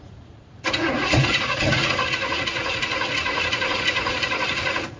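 Starter cranking the 1978 GMC Caballero's 400 small-block Chevy V8 on a cold start after long sitting. It cranks steadily for about four seconds without catching, then stops abruptly.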